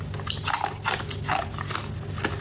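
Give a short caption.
Hard ice being bitten and chewed close to the microphone: a long run of sharp, irregular cracks and crunches as the ice breaks between the teeth.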